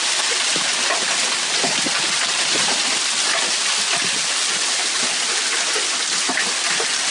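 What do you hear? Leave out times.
Heavy downpour: a steady hiss of rain, with water streaming off the porch roof edge and frequent sharp taps scattered through it.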